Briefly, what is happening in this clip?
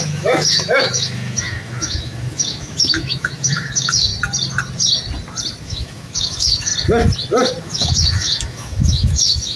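Small birds chirping in many short, high calls, faint and scattered throughout.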